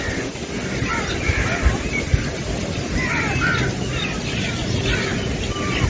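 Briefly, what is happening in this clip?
House crows calling repeatedly in short calls.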